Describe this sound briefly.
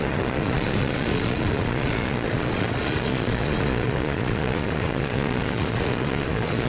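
Loaded grain train rolling past, its wagons' wheels running steadily over the rails.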